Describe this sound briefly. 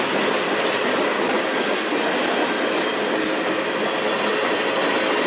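Freight cars of a passing manifest train rolling by at close range: steady wheel-on-rail noise.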